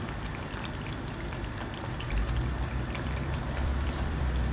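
Bread slices deep-frying in hot ghee: a faint, steady sizzle flecked with tiny crackles. A low rumble joins for about a second midway.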